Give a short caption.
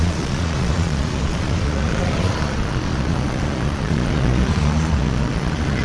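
Continuous traffic noise from a busy city road: a steady rumble of passing vehicles.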